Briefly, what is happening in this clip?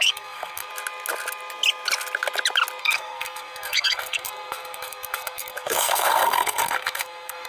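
Rusty scrap-metal magnet-fishing finds clinking, clanking and scraping against each other and the plastic bucket as they are handled, in irregular sharp knocks.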